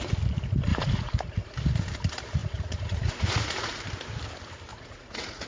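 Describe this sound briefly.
A hoe chopping and scraping into damp soil on an irrigation channel bank: a few soft knocks and scrapes over a low, irregular rustle.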